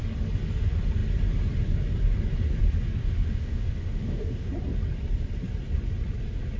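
A car being driven, its engine and road noise making a steady low rumble.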